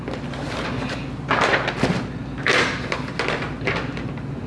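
Cardboard box and paper leaflet being handled: a few short scraping rustles as a small box is opened and a folded instruction sheet pulled out, the loudest about two and three-quarter seconds in.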